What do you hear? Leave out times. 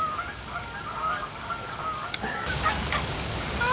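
A flock of geese honking, many short calls overlapping throughout.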